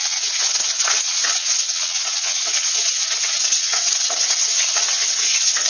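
Mustard seeds, curry leaves and green chillies sizzling steadily in hot oil in a nonstick wok, with small crackles, as a wooden spatula stirs them.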